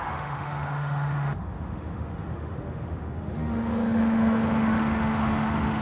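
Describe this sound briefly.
Heavy trucks passing on a motorway.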